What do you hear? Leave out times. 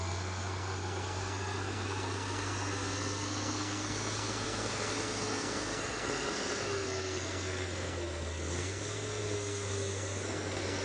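Komatsu D53A crawler bulldozer's diesel engine running under load while it pushes earth with its blade, a steady low drone with its pitch wavering up and down.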